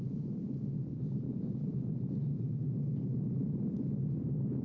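Loud, steady low rumble with no clear pitch, a sound-design drone in the film's soundtrack.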